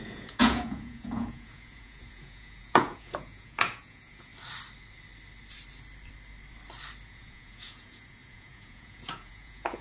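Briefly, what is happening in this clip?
Scattered knocks and clinks of a saucepan and kitchen things being handled on a gas stove grate.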